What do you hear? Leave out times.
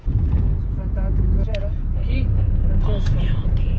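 Loud low rumble of a car's cabin on the move, heard from inside the car.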